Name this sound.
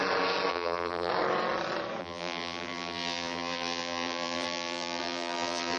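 model airplane engine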